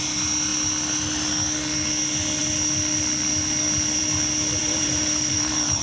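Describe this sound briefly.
Radio-controlled model helicopter flying, with a steady high-pitched whine and rotor drone.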